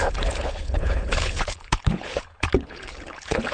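Underwater churn and air bubbles heard through a submerged camera just after a plunge into the sea: a muffled rushing and gurgling with scattered sharp pops. It is louder for the first couple of seconds, then dies down.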